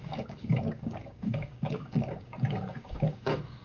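Water glugging out of an upside-down plastic bottle into a humidifier's reservoir, air gulping up into the bottle in irregular pulses about twice a second, with a sharper click about three and a half seconds in. The glugging dies away near the end as the reservoir fills and the flow stops.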